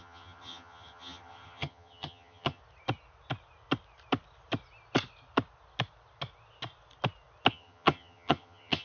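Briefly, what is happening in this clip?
Axe chopping wood on a chopping stump.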